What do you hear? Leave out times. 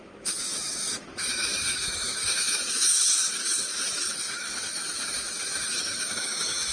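Dental three-way air-water syringe spraying at the teeth, a hiss.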